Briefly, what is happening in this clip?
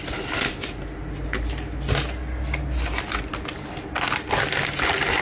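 A plastic courier mailer bag being torn open and crinkled by hand, in repeated bursts of rustling and tearing with short pauses between.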